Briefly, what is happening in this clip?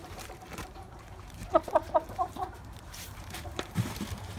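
Hen clucking in short runs of quick notes.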